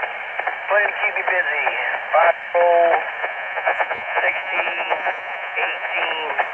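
Another ham operator's voice received over an amateur radio transceiver's speaker. It sounds narrow and telephone-like, with a steady hiss under the words.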